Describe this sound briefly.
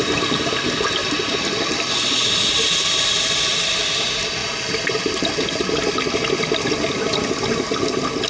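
Scuba regulator breathing heard underwater.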